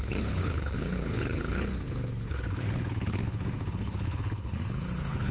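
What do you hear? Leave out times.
Royal Enfield Himalayan's single-cylinder engine running as the motorcycle is ridden along a sandy dirt trail, heard from on the bike.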